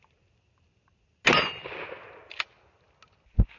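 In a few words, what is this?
shotgun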